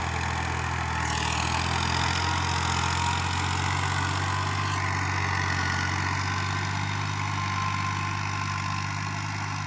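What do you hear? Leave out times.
Al-Ghazi tractor's diesel engine running steadily under load as it drags a tine cultivator through dry soil, fading gradually as the tractor pulls away.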